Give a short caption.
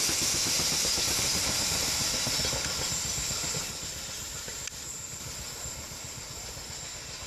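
Diesel-hauled passenger train passing close on a curve.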